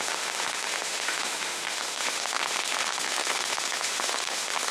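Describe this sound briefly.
Steady rain, with many short, sharp drop hits over a continuous hiss.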